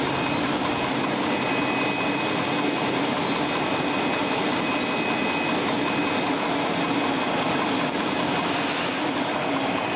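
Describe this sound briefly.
Automated bottled-water line running: a rotary labelling machine wrapping labels onto plastic water bottles, a loud, steady mechanical din with a constant hum and a thin high whine.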